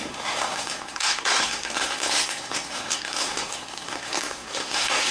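Plastic baggie crinkling as it is handled and opened, with two sharp loud crackles about a second in, then steady rustling.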